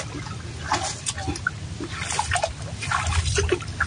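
Feet wading in shallow, weedy pond water, with irregular splashes and sloshes.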